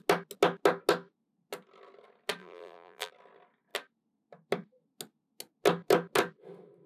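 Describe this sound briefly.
Small magnetic balls clicking and clattering as they are snapped together and pulled apart by hand.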